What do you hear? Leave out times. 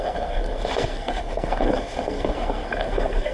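Leaves and branches rustling and scraping against loaded touring bicycles as they are pushed through dense bushes on a narrow dirt path, with the rattle and knocks of the bikes and bags.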